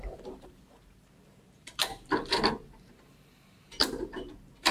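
Plastic ECG electrodes being taken off a patient and handled onto a tray: five short clicks and clatters over several seconds, with quiet gaps between them.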